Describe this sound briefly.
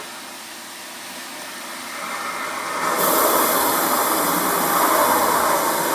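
Vacuum cleaner running steadily, its suction rushing at a hose opening set into a cardboard box.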